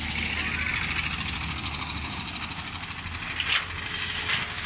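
Motor grader's diesel engine running steadily as it grades the wet mix macadam road base, with one sharp click a little over three and a half seconds in.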